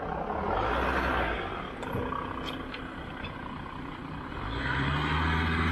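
City road traffic: car engines and tyre noise from passing vehicles. A second, louder swell begins about three-quarters of the way through, with an engine hum that rises in pitch.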